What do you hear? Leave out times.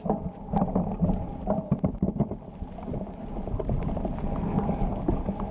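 Mountain bike descending a rough forest singletrack: chain, frame and tyres rattling and clattering over roots and rocks in dense, irregular knocks.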